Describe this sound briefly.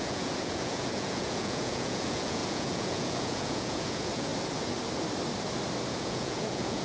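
Steady outdoor background noise: an even rush with no distinct events.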